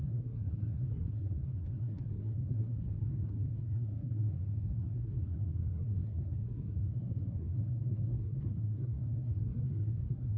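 Steady low rumble inside a jet airliner's cabin as the plane moves along the ground with its engines running.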